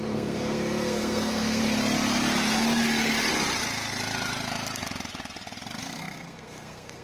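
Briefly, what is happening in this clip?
Quad bike (ATV) engine running as it drives through a flooded creek toward the microphone, growing steadily louder.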